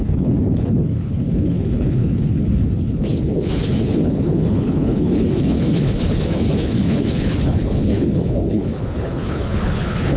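Skydiving freefall airflow rushing over the camera's microphone: a loud, steady low rumble of wind buffeting that dips briefly about eight and a half seconds in.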